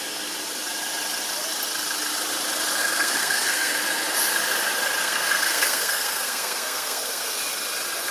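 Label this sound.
engine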